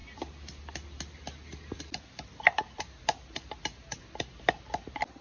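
Food being chopped with a knife on a wooden board in a steady rhythm, about four sharp knocks a second.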